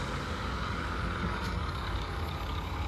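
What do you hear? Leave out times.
Massey Ferguson 1035 DI tractor's three-cylinder diesel engine running steadily under load while it pulls a rotary tiller through a muddy paddy field.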